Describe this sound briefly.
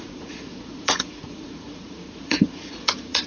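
Computer keyboard keys pressed one at a time, about a dozen sharp clicks at uneven intervals, while lines of pasted text are joined up.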